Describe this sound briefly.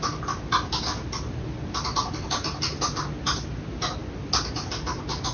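A beagle eating from a snuffle mat: faint, irregular little crunches and clicks of chewing and nosing through the fabric.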